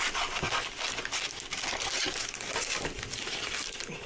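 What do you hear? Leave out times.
Crinkling and tearing as the plastic wrap and cardboard of a trading-card blaster box are torn open, with sharp crackles throughout.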